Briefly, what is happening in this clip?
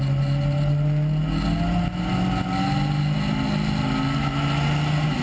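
Caterham R300's un-silenced engine on track, heard from the open cockpit.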